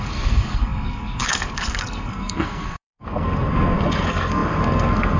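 River water lapping and sloshing against rocks right beside the microphone, steady after an abrupt cut about two and a half seconds in. Before the cut there is quieter bank ambience with a few brief knocks.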